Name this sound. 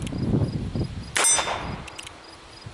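revolver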